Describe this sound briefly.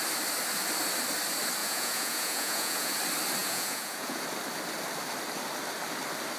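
Waterfall plunging into a rock pool.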